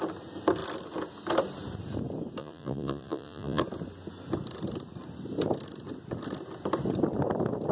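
Socket ratchet wrench clicking in short bursts, about one a second, as its handle is swung back and forth to loosen the side-mirror mounting screws.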